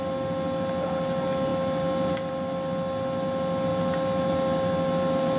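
Steady machine hum of a powered-up Matsuura MX-330 CNC machining centre, with several fixed tones over an even noise, and a faint click about two seconds in as a key is pressed on the Fanuc control panel.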